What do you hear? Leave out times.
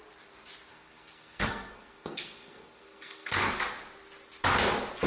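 Irregular loud knocks and bangs of wood, about nine in all.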